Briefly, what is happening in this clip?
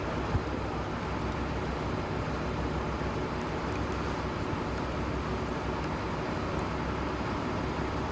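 Heavy diesel engines running steadily at idle.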